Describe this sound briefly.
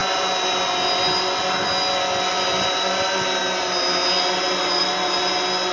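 Hexacopter's six electric motors and propellers in a steady hover: an even multitone hum and whine that holds its pitch throughout, the sign of the craft holding a constant altitude.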